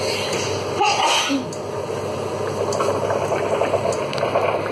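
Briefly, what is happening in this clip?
Pot of spaghetti at a steady boil beside a pan of tomato sauce simmering on an induction hob: continuous bubbling with fine crackle.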